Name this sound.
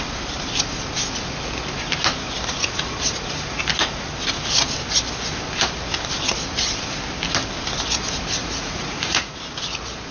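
playing cards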